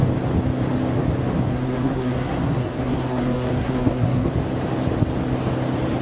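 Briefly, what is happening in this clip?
A 7-metre half-cabin powerboat's engine running steadily under way, a constant low hum, with water rushing past the hull and wind on the microphone.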